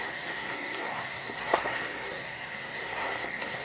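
Night chorus of crickets, a steady high-pitched trill, with one short click about two seconds in.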